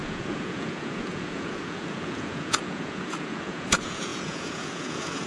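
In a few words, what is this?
stream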